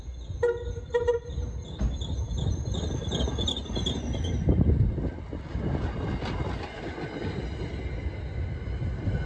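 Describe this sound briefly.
MBTA commuter rail train passing close by.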